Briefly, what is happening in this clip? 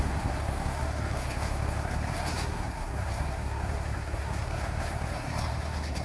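Solis Yanmar 5015 4WD tractor running steadily under load, its engine droning as it drives a 7.5-foot rotavator tilling hard soil.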